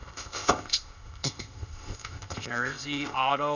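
Several short sharp clicks and taps in the first two seconds, then a man's voice speaking from about three seconds in.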